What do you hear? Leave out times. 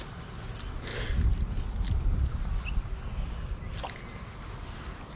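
Riverside ambience.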